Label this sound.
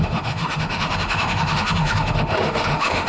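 hacksaw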